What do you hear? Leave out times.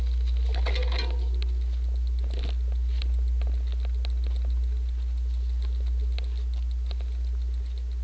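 Cyclocross bike ridden over a rough dirt and gravel trail, heard through a camera mounted under the saddle: a steady low rumble of riding vibration, with scattered clicks and rattles.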